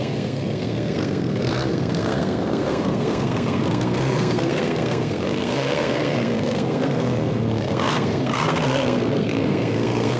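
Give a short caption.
Dirt bike engines running and revving up and down repeatedly as the bikes push through mud.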